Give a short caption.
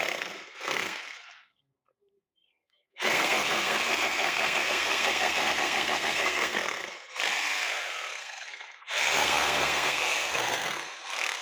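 Corded electric drill boring holes into a plastered wall, running at full speed in three spells.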